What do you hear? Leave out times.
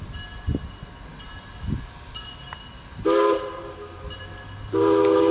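Steam locomotive whistle.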